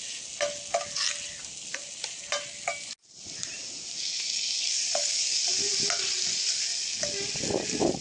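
Spatula scraping and tapping in a cast-iron kadai as onions, slit green chilies and spices are stirred over the fire. After a short break, a steady sizzle rises as fresh mint and coriander leaves go into the hot pan, with more stirring scrapes near the end.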